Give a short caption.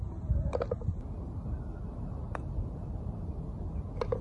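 A handful of sharp, separate clicks over a low wind rumble, among them the click of a golf iron striking the ball on short chip shots.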